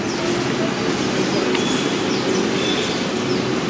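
Outdoor ambience: a steady low background hum with faint, brief high bird chirps scattered through, several falling in pitch.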